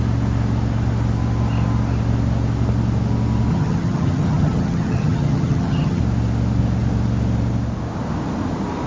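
Steady low engine hum, running evenly and then cutting out about seven and a half seconds in.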